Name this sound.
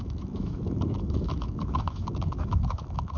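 horse hooves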